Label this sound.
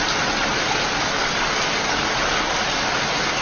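rain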